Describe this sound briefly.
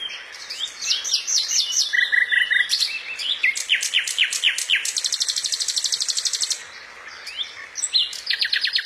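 Common nightingale singing: a string of varied phrases, many built of fast repeated notes, separated by short pauses.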